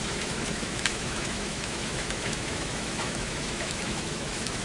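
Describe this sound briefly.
Steady rain, an even hiss with scattered faint drop ticks.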